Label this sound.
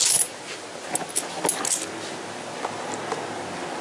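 clinks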